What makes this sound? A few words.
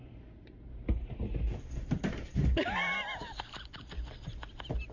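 cat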